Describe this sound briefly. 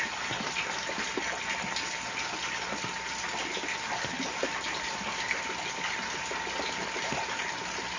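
Steady rain falling on a garden fish pond, a dense patter of drops on the water surface and the floating leaves.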